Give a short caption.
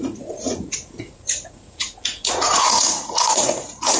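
A person biting and chewing kerupuk, crispy Indonesian crackers.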